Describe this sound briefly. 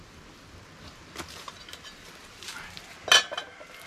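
Metal pot lid clinking against the pot as it is lifted off.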